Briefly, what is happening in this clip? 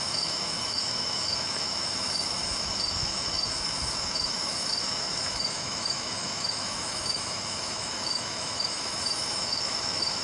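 Night chorus of crickets.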